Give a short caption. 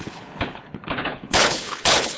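Gunfire in a firefight.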